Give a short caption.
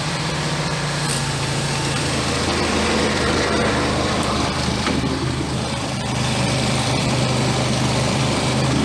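Engine of a high-pressure sewer jetter running steadily under load with a hissing wash of noise, while the jetting hose scours hardened grease out of a 75 mm sink drain line.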